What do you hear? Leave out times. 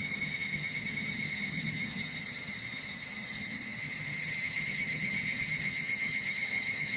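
Higurashi evening cicadas (Tanna japonensis) singing: ringing, high calls that swell and fade in waves.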